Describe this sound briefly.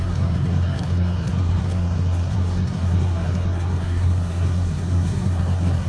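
Steady low rumble of machinery running at a constant speed.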